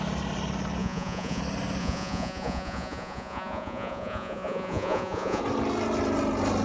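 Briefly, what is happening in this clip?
Yak-52 aerobatic trainer's nine-cylinder radial engine and propeller droning overhead during a display.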